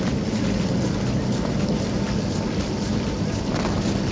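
Whole chicken shallow-frying in hot oil in a metal pan: a steady sizzle over a low steady rumble, with a metal spatula scraping against the pan near the end.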